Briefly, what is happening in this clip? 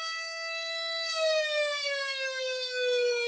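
Built-in siren of a PA 4000 public address amplifier, sounding through its loudspeaker as one buzzy wail. The pitch holds steady.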